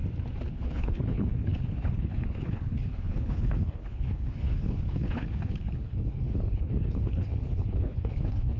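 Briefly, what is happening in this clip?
Wind buffeting the microphone of a mountain bike rider's action camera during a fast descent on a dirt trail, a heavy steady rumble with frequent short clicks and rattles from the bike over bumps.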